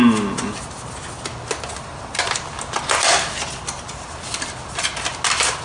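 Small cardboard box being opened and handled by hand: scattered clicks and crinkles of the flaps and packaging, with one sharp snap about three seconds in.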